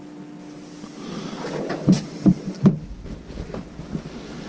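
Handling noise: a faint steady hum, then rustling and three sharp knocks a little under half a second apart, followed by a few lighter clicks, as things are moved around on a table and the camera is shifted.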